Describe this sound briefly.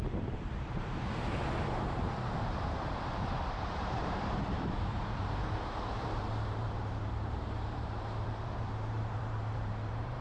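A car driving on city streets: steady engine and tyre noise, the engine hum rising and falling in pitch as it speeds up and slows.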